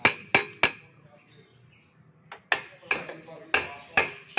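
Hammer striking metal in quick repeated blows, about three a second, each with a short metallic ring. A pause of nearly two seconds falls about a second in, and then the hammering resumes.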